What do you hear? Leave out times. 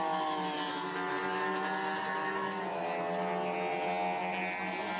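Engines of several classic saloon race cars running hard on a circuit, more than one heard at once, their pitches rising and falling as they accelerate and pass.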